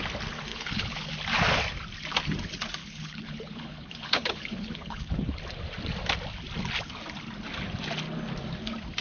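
Outrigger fishing boat's engine running steadily at low speed, with water slapping against the hull and wind on the microphone; a louder gust of noise comes about one and a half seconds in.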